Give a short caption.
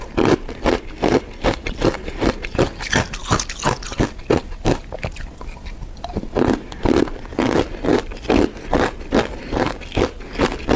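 Hard ice coated in matcha powder being bitten and chewed, sharp crunches in quick runs with a few short pauses between mouthfuls.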